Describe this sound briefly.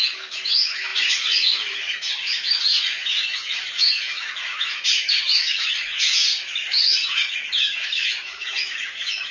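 A flock of budgerigars chattering together: a dense, unbroken stream of many short, high chirps and warbles overlapping one another.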